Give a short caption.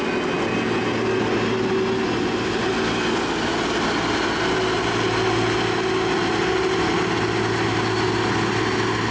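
Motor grader's diesel engine running steadily under load while it grades a dirt road, a constant heavy drone with a higher whine that wavers up and down in pitch.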